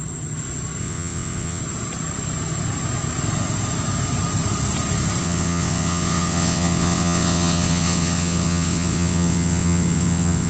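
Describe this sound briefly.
Outdoor motor-traffic noise.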